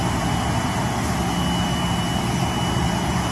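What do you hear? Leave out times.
MTM1080 metalized film laminating machine running: a loud, steady mechanical hum and whir from its drives and rollers, with a faint high whine that comes and goes.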